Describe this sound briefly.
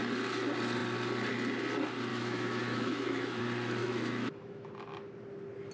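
Nama cold press juicer's motor running with a steady hum.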